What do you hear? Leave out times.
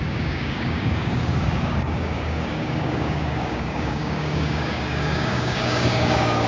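Boeing 767-300ER on final approach.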